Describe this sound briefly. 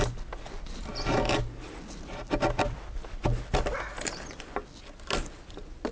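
Hanok chisel chopping a mortise in a timber beam.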